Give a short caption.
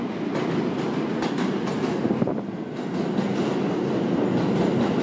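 R160 subway train pulling into the station and braking to a stop. The wheel rumble swells as it arrives, with rapid rail-joint clatter.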